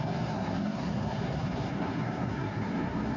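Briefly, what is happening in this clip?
Steady roar of a high-flame gas burner under a wok.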